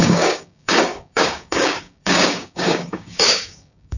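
A spoon scraping dry cake mix through a steel mesh sieve in short strokes, about two a second, with one louder metallic clink against the sieve about three and a half seconds in.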